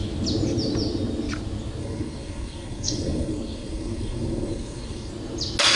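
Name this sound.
crossbow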